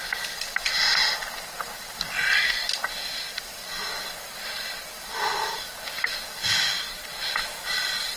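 Mountain biker's rhythmic hard breathing close to the microphone, about one breath every second and a half, mixed with sharp clicks and rattles of the bike over bumps; the loudest click comes about six seconds in.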